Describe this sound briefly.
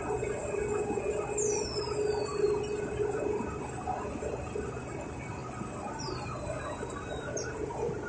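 Three-layer stretch film making machine running steadily with a thin, steady high whine.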